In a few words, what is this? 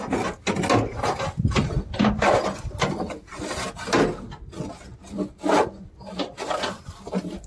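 scraping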